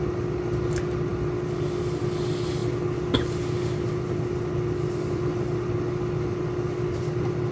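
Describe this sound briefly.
A steady machine hum with one constant tone, broken by three small clicks.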